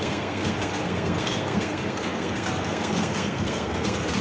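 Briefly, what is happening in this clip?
Computer keyboards being typed on fast by several typists at once: a dense, steady clatter of key clicks.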